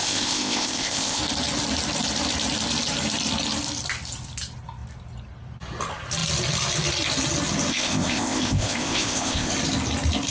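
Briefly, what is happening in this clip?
Water running into a bathtub.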